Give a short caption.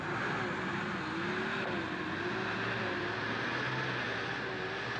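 Diesel engine of a loaded Tata tipper truck pulling away over rough quarry ground, its note wavering as it drives off.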